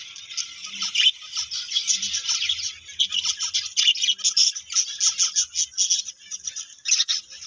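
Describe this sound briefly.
Budgerigars chattering: a continuous stream of quick, high-pitched chirps and warbles.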